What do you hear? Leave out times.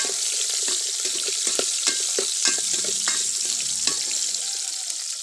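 Garlic and onion sizzling in hot oil in a metal pot, stirred and scraped with a metal spoon, making a steady hiss dotted with small clicks.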